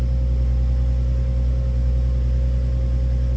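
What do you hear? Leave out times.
A loud, steady, engine-like mechanical hum at a constant pitch, heavy in the low end.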